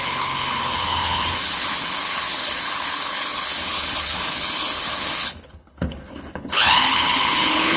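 Cordless drill boring into a metal rivet through an inline skate's plastic cuff, making a pilot hole to drill the rivet out. It runs steadily for about five and a half seconds, stops briefly, then spins up again with a rising whine for about two seconds before stopping.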